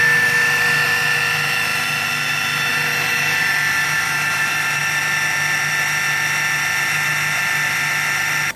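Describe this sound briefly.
Electric food processor motor running steadily with a whirring hum as its blade churns frozen strawberries and Greek yogurt.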